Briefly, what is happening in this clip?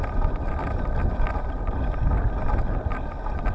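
A bicycle-mounted dashcam riding along.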